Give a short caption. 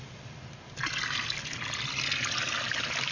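Running water splashing hard.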